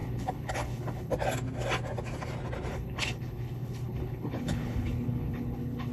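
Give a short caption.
Hex driver working screws out of an RC buggy's carbon-fibre shock tower: scattered light clicks and scrapes of the tool in the screw heads and of parts being handled, over a steady low hum.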